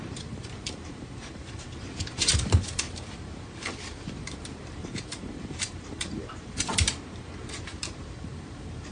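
Claws of a Pembroke Welsh corgi puppy and a long-haired dog clicking and scrabbling on a hardwood floor as the two play, with louder bumps and knocks about two and a half seconds in and again about six and a half seconds in.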